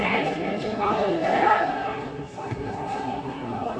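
Football players shouting and calling to each other across the pitch, several voices overlapping. A single dull thud of a ball being kicked comes a little after halfway.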